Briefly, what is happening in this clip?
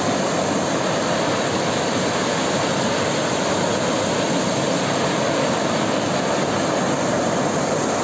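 Steady rushing of a high-pressure water jet spraying from an open dam outlet gate.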